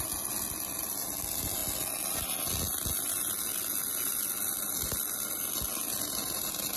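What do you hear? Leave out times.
Welding arc of an automatic MIG port-welding machine running a weld of a port onto a hydraulic cylinder tube: a steady hiss with a fine crackle and buzz, throwing spatter.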